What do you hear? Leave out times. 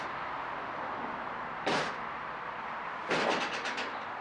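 Knocks and clatter of a thin wooden board and a window evaporative cooler being shifted, over steady background noise.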